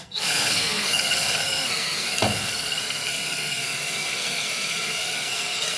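Cordless drill boring a hole through a thin red-painted metal plate. After two short bursts, the drill runs steadily from about half a second in, its whine rising and then holding a steady pitch.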